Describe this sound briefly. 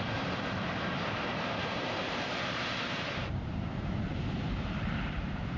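Airbus A330-300's Rolls-Royce Trent 700 turbofans at take-off thrust during the take-off roll: a loud steady roar with a high whine that climbs steadily in pitch.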